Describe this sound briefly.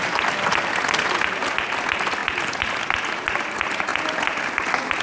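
Audience applauding.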